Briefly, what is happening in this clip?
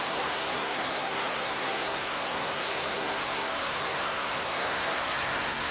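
Loud, steady rush of wind buffeting the microphone of a scooter riding at speed, with road and engine noise underneath.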